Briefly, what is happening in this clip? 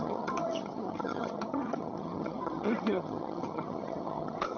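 Sharp pops of pickleball paddles striking a plastic pickleball.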